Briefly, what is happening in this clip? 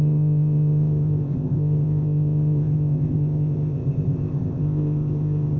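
Steady drone of a propeller airplane's engine and propeller heard from inside the cabin.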